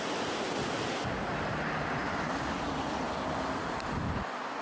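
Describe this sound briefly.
Steady outdoor noise of sea waves with wind on the microphone and road traffic. The sound shifts abruptly a few times.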